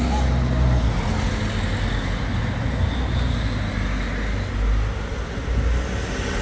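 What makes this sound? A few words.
road traffic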